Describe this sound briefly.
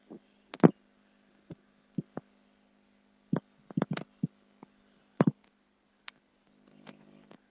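Computer mouse clicks and other sharp taps and knocks at irregular intervals.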